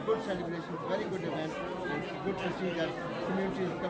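Speech: a man talking over background crowd chatter.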